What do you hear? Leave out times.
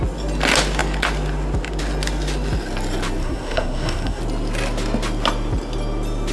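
Pizza-cutter wheel slicing through a pan of baked cookie bars, with scattered scrapes and crinkles from the aluminium foil pan.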